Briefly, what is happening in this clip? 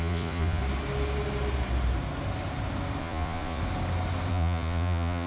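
Diesel passenger train engines running with a low, steady drone, growing gradually louder.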